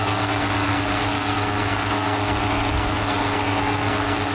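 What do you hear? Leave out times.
Paramotor engine and propeller running steadily in flight.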